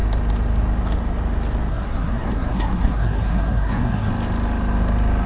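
Steady low rumble of city background noise, with light, irregular clicks of footsteps walking.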